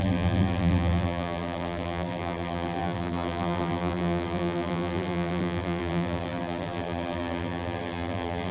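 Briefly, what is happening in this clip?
An engine running at idle: a steady low drone that shifts a little in pitch and level now and then.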